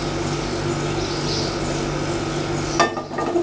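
Non-stick frying pan set down on a gas stove's metal pan support: one sharp metallic clank about two and a half seconds in, with brief ringing, over a steady hum.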